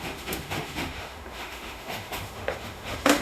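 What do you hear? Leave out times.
Irregular rubbing and scraping of hand work on a hard surface.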